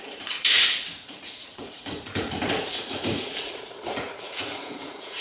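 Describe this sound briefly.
A square sheet of paper being folded and creased by hand into an origami crane: irregular rustling and crinkling, with several sharp crackles as folds are pressed down.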